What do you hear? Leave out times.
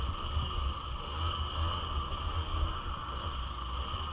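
Suzuki LT80 ATV's small two-stroke single-cylinder engine running under way, its pitch rising and falling repeatedly as the throttle is worked, over a heavy low rumble.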